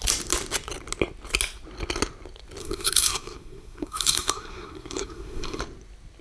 Sound effects > Objects / House appliances
Crispy tortilla chewing
Originally I wanted to record sajtostallér chewing, but at home there was no sajtostallér. So I had to reproduce with crispy baked tortilla, for a film. Recorded with a Rode NT1 microphone on Steiberg audioitnerface.
eating, tortilla, chips, chewing, eat, crunchy, biting, snack, bite, sajtostaller, chew, crunch